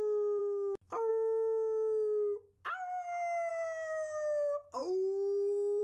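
Long drawn-out howls in a row: each one scoops up at its start and then holds a steady pitch for one to two seconds. The third is higher and slowly slides down, and a fourth is still going at the end.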